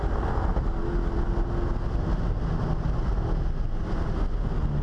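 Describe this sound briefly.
Car engine on a newly installed camshaft, heard from inside the cabin, worked hard around a race track: it climbs through the revs in repeated pulls.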